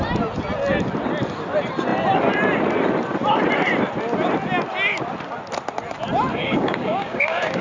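Several voices talking and calling over one another: indistinct chatter of spectators and players at a rugby match.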